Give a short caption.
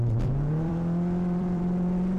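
Car engine heard from inside the cabin, revved repeatedly while the car stands still: its pitch climbs and falls in a few long sweeps, with bursts of quick short blips in between.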